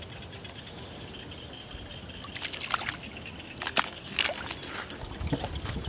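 Feet wading and splashing through shallow, muddy rice-paddy water, with irregular sloshes starting about two and a half seconds in. Before that there is only a faint steady high tone.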